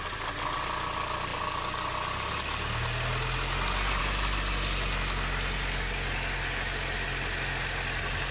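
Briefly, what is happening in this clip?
Audi A4 B6's 2.0 ALT naturally aspirated petrol four-cylinder idling.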